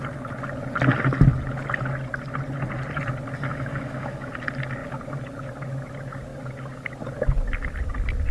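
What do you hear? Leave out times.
Water lapping and paddle strokes on a kayak, picked up from the bow, over a steady low hum.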